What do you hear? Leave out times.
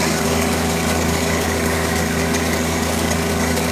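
Diesel engine of a 26 hp Ford riding lawn mower running while driving.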